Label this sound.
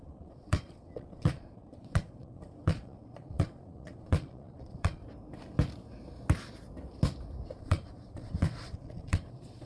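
exercise ball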